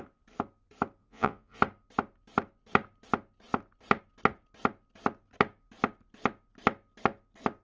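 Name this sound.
knife slicing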